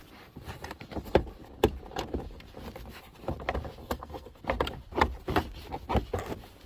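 Irregular clicks, knocks and rustling: a phone being handled against clothing while the plastic lower steering-column cover of a 2008 Chevy HHR is worked loose from its clips.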